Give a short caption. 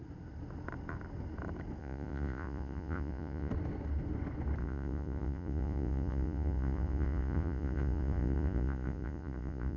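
Road vehicles passing.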